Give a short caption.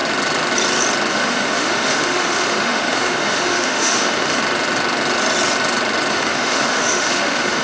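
Film projector running steadily, its motor and film mechanism making an even whirring clatter with a constant hum.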